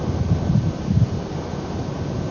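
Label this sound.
wind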